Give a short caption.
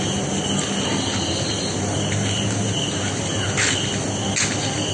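Crickets chirping steadily at night, with a few sharp clicks.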